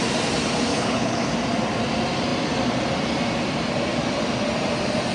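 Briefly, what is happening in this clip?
Shinkansen bullet train pulling out of the station and gathering speed past the platform: a steady rumble with a motor whine that rises in pitch as it accelerates.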